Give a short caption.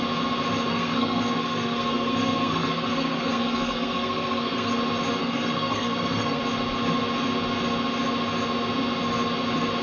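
Metal lathe running with its spindle turning, a steady hum and a high whine over a hiss.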